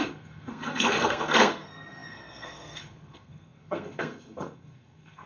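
Dishes and metal kitchenware clattering at a sink: a sharp clank, about a second of loud clattering, a short metallic ring, then a few lighter knocks about three and a half seconds in.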